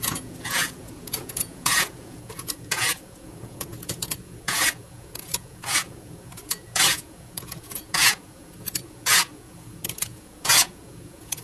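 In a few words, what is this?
spatula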